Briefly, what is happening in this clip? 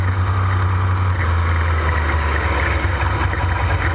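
Sprint car's V8 engine running on a dirt track, heard close up from the car itself, its pitch stepping up and down with the throttle.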